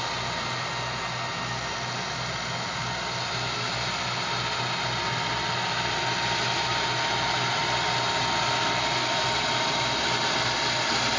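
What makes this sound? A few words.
tractor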